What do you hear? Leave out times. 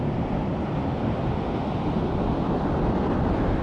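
Ocean surf breaking and washing up a sandy beach.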